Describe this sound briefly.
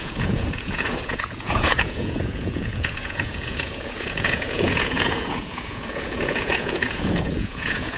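Mountain bike ridden fast over a dirt singletrack: wind buffeting the microphone, tyres on loose dirt, and the bike rattling and knocking over bumps.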